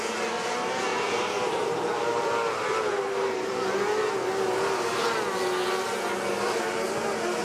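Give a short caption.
Several Super 600 micro sprint cars' 600cc motorcycle engines running together as the pack laps a dirt oval. Their pitch wavers up and down continuously with the throttle.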